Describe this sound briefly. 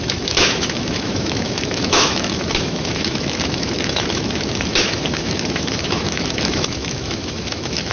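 Crackling fire.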